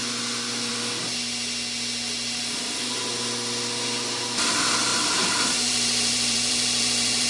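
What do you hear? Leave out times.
Belt grinder running with steel pressed against its abrasive belt.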